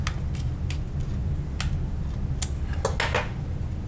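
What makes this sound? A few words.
screwdriver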